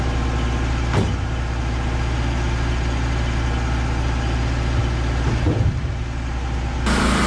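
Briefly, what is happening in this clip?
The engine of a Wood-Mizer LT15 Wide band sawmill runs steadily.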